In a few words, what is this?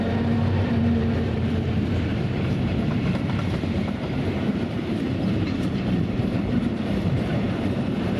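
freight train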